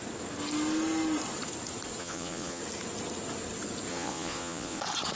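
A cow moos once, a short steady call about a second long. A few sharp clicks come near the end.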